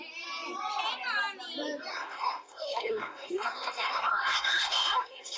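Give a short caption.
Young children's voices chattering and talking over one another.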